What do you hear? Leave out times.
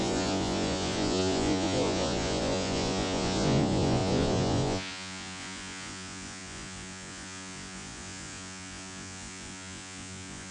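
Fast floodwater rushing down a street, a loud steady rush of water.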